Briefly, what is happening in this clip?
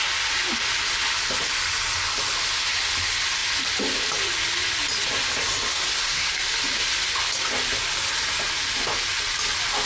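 Pointed gourd (parwal) and potato pieces sizzling as they shallow-fry in oil in a steel kadai. A perforated metal spoon scrapes and clinks against the pan as they are stirred.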